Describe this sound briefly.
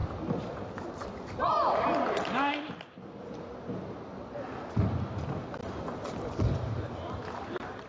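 Table tennis rallies: a celluloid-type ball clicking off bats and table, with a few louder thuds.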